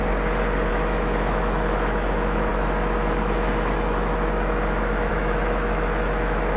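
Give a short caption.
Truck engine and loader-crane hydraulics running steadily.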